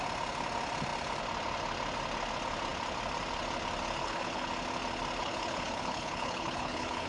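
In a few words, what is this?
vehicle engine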